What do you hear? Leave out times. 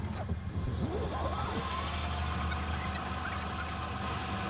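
Videocassette recorder rewinding a VHS tape.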